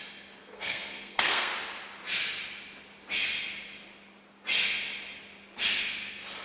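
Karate techniques in a kata: the cotton gi snaps sharply with each strike and kick, and feet thud on the floor, about once a second, each snap fading away in the hall.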